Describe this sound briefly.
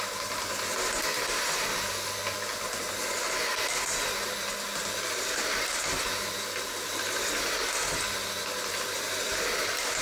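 Electric hand mixer running steadily, its beaters working through a thick mixture in a stainless steel bowl.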